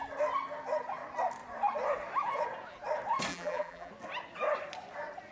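Dog barks and yips: many short barks scattered throughout, with one sharper, louder sound nearly three and a half seconds in.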